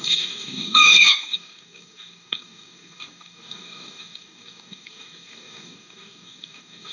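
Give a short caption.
A dog's squeaky toy squeaked by a toy poodle biting it.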